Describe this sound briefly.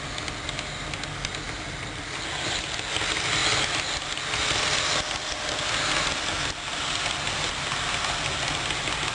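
Model Plan U train running along the track.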